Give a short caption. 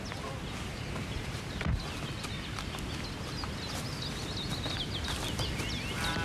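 Sheep bleating.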